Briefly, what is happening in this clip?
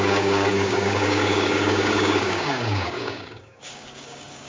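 Electric mixer grinder running while grinding poppy seeds.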